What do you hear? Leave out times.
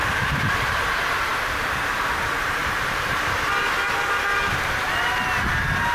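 Road traffic passing a crowd: car engines, voices and horn toots.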